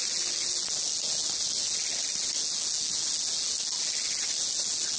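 A steady high hiss, with a few faint ticks from a small hand hoe working dry, stony soil.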